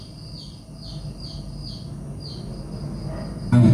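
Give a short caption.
A small bird chirping repeatedly and faintly.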